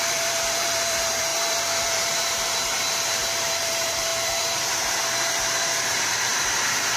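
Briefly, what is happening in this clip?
INGCO electric spray gun running: its motor's steady whine over a rush of air as it sprays lacquer.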